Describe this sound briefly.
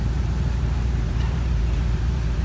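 Steady low rumble of road traffic.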